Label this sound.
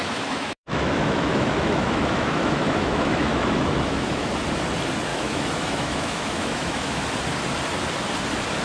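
flowing water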